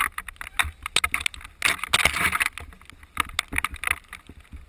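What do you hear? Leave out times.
Mountain bike ride recorded from the rider's camera. First come irregular knocks and rattles of the bike over rough trail.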